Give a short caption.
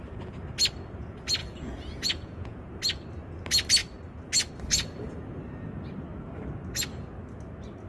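Nestlings in a nest peeping in short, high chirps scattered through the stretch.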